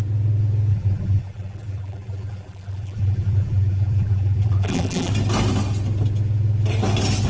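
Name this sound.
truck engine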